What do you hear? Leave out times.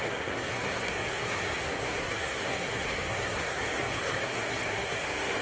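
Flour-coated potato patties (perkedel) sizzling steadily in hot oil in a wok, with small crackles through the sizzle.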